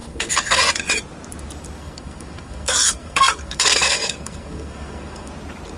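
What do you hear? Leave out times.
Metal fork scraping and clinking against a small metal pot in many quick, sharp taps with a few longer scrapes, gathering the last of the noodles and sauce from the nearly empty pot.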